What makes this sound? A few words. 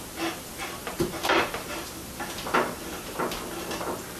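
hose fitting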